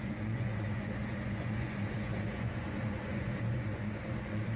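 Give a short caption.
An engine idling steadily: a loud, even, low hum that neither revs up nor dies away.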